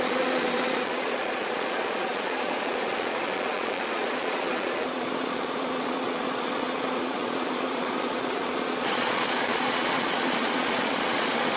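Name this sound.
engine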